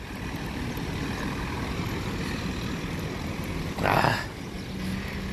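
Road traffic on a city street: a steady low rumble of vehicles, with a short loud burst of noise about three and a half seconds in.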